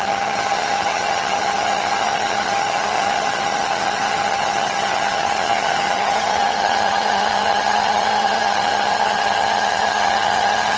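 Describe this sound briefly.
Hair dryer running steadily.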